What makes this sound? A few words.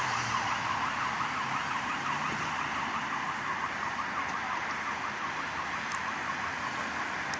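siren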